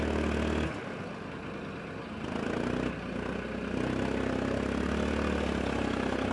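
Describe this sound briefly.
Small excavator's engine running steadily as the boom and bucket dig.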